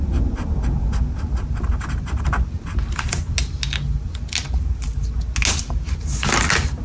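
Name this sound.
marker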